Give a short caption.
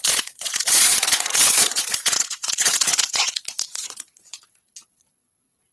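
The foil wrapper of a Topps baseball-card pack being torn open and crinkled by hand.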